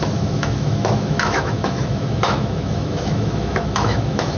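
Silicone spatula stirring and scraping chunks of pork trotter through a thick spicy sauce in a hot frying pan, in irregular strokes, with a light sizzle. A steady low hum runs underneath.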